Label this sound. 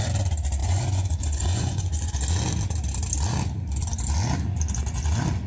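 car engine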